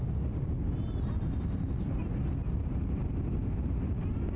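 Steady low rumble of engine and airflow noise inside an Airbus A321's passenger cabin during the approach to landing.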